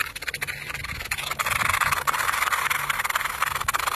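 Mega Mouth bowfishing reel's drag clicking rapidly as a hooked fish runs and pulls line off the spool. It grows louder and denser about one and a half seconds in.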